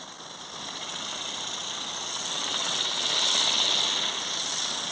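Remote-control flapping-wing toy bird (ornithopter) whirring overhead: its small motor and beating wings grow louder to a peak about three seconds in as it passes close, then fade.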